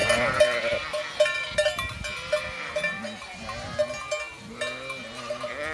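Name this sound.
livestock bells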